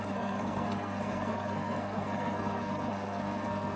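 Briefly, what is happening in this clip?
Food processor motor running steadily with its blade whizzing, a constant even hum, while melted butter is poured in slowly to emulsify the eggs into a béarnaise sauce.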